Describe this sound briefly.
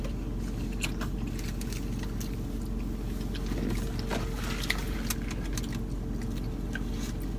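Close-up chewing and biting of a McChicken sandwich and french fries, with scattered small mouth clicks over a steady low hum.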